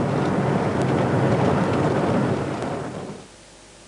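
A steady low rumbling noise, fading out about three seconds in and leaving a faint hiss.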